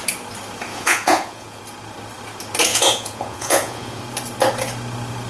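Kitchen items being handled on a counter: about half a dozen sharp clicks and knocks of cartons, bottles or dishes being picked up and set down, over a steady low hum.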